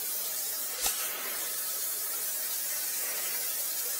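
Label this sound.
water tap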